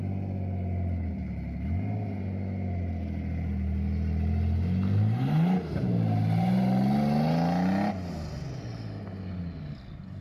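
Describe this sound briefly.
Twin-turbo Nissan 350Z's V6 engine being driven hard, revving up and dropping back over and over as it accelerates and lifts off.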